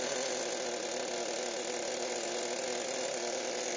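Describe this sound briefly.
The two-stroke glow engine of an RC10GT nitro truck, run on gasoline through a specialty glow plug. Short irregular sputtering bursts as it is started.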